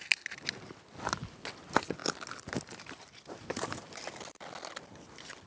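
Dry twigs and sticks being gathered and broken for fire kindling: irregular snapping, crackling and crunching, with footsteps on gravel.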